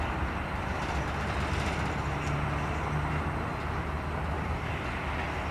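Diesel freight locomotive engine running, a low steady rumble with a faint hum on top.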